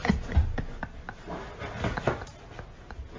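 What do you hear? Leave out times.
A cat's claws scratching and scrabbling at a fabric sofa as it struggles to pull itself up, many short scrapes and clicks.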